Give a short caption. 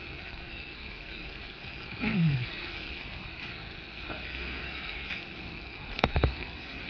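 Motorcycle riding along a street: a steady low engine and road rumble with wind noise on the microphone.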